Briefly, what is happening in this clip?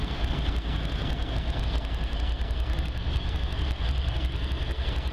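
Norfolk Southern diesel freight locomotives passing close by, their engines a deep steady rumble.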